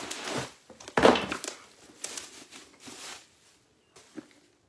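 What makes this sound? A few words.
packaging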